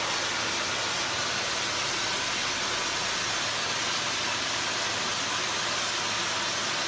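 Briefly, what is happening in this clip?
Wet-blasting nozzle spraying water and fine recycled-glass abrasive at low pressure (about 20 psi) onto brickwork: a steady, loud hiss as it strips paint from the bricks.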